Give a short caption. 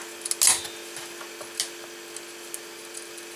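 Metal pliers and a soldering iron clicking and tapping against a PC power supply's circuit board while an old capacitor is worked loose.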